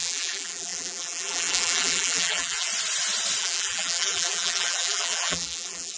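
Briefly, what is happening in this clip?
Plasma cutter cutting through the sheet-steel hood.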